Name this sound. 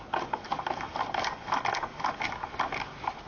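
ratchet wrench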